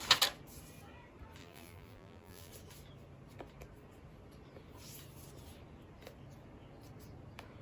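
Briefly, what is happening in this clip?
Hands handling a tablet folio case: scattered taps, clicks and rustles as fingers rub the stickers on its cover and fold the cover over.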